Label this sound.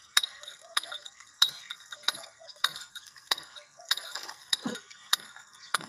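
pipe cutter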